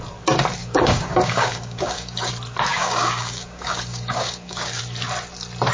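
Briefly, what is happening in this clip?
Wooden spoon stirring rice in a nonstick frying pan: faint, irregular light knocks and scrapes of the spoon against the pan, over a low steady hum.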